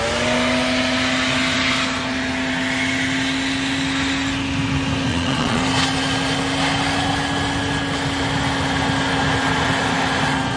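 Shop vac switched on, its motor spinning up to a steady whine and running, sucking the leftover water out of a boat's bilge.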